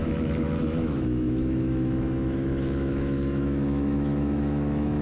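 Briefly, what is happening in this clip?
Pitbike engine running under throttle, heard from on the bike. The revs climb, drop back and climb again several times as the bike rides along.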